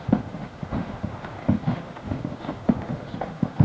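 Horse's hooves thudding irregularly in loose sand, a few dull strikes a second, as it steps sideways.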